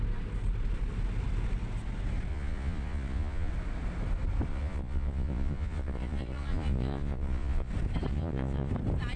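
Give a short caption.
Two-wheel-drive car driving over soft desert sand dunes: a steady low rumble of engine, tyres and wind.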